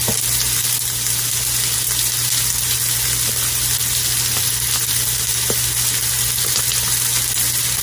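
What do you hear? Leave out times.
Diced onions frying in oil in a wok, a steady sizzle, with a steady low hum underneath.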